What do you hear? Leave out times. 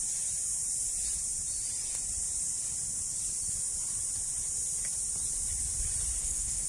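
Steady high-pitched insect chorus droning without a break, with a few faint crackles from dry leaf litter burning.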